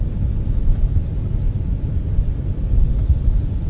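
Wind rumbling on a camera microphone on a bass boat's deck: a low, uneven rumble with no steady tone.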